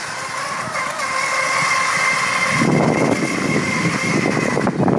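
Electric motor of a small RC racing catamaran running flat out across the water with a steady high whine that stops shortly before the end. Wind buffets the microphone from about three seconds in, louder than the whine.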